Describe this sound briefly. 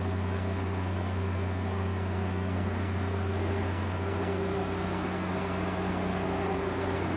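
Honda EB12D silent diesel generator being started in winter.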